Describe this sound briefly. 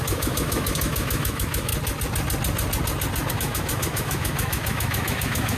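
Diesel engine of a three-wheeled công nông farm truck running on the move, a fast, steady chugging pulse.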